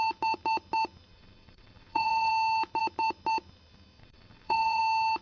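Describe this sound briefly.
Computer BIOS beeps on a tone of just under 1 kHz, in a repeating code.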